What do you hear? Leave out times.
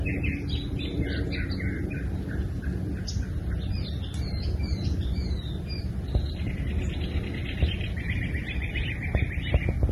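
Small songbirds chirping and twittering, a busy stream of short high notes that keeps going throughout.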